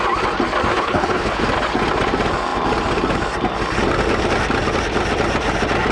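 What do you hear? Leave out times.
A long-stored World War II Chevrolet truck's straight-six engine fires up and runs on a little gas poured into its carburetor, which has a poorly working needle and seat.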